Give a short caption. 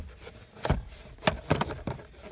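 Hard plastic centre console trim of a 1996–98 Honda Civic being worked loose by hand.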